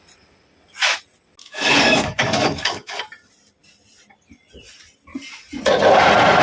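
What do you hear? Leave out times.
A few brief knocks and handling noises at the stopped wood lathe.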